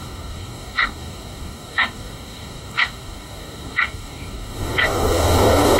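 A clock ticking, one sharp tick each second, with a low rushing sound swelling up from about five seconds in.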